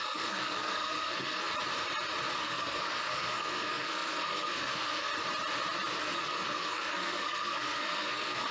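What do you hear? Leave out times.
Food processor motor running steadily and loudly, its blade grinding graham crackers into crumbs.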